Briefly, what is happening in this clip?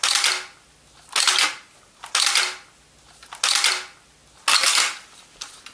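3D-printed FMG-9 gel blaster replica being folded open and shut by hand.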